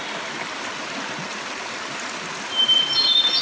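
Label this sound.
stream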